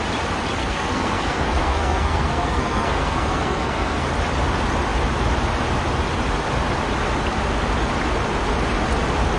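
Steady rush of a fast-flowing river, with a low rumble underneath.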